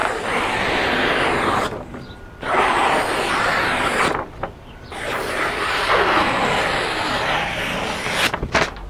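Finished EDC knife blade slicing through a sheet of printer paper in three long hissing passes, a test of the edge's sharpness, with a few sharp clicks near the end.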